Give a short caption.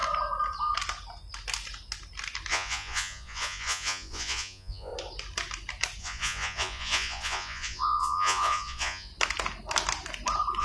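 A metal spoon clicks and scrapes against a rice-cooker pot while a plastic spice sachet crinkles in the hands, in quick irregular clicks and rustles.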